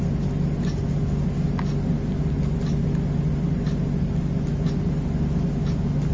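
A steady low hum with faint, scattered small ticks over it.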